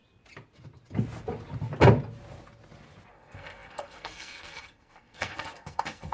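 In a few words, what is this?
heat press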